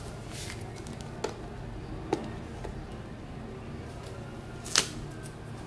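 Packing tape being picked at and peeled off a cardboard mailing tube by hand: a few short crackles and clicks, the loudest about four and a half seconds in, over a steady low hum.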